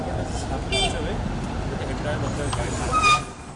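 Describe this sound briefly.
Busy street background of crowd chatter and road traffic.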